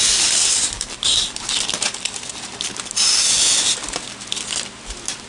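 Adhesive tape pulled off the roll twice, about a second each, the second about three seconds in, amid crinkling of aluminium foil and short handling clicks.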